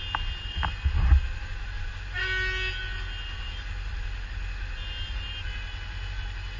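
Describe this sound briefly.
Car horns honking again and again from the surrounding traffic, in several short blasts.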